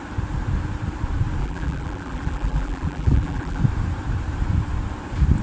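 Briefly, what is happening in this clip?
Moving air buffeting the microphone: an uneven, gusting low rumble over a faint steady hum.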